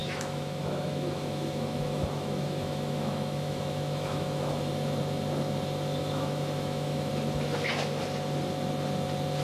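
A steady mechanical hum with a low drone and a couple of steady higher tones, over which a few light clicks of barber's scissors trimming a mustache are heard, about half a second in and again near the end.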